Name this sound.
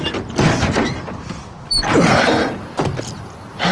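car mechanism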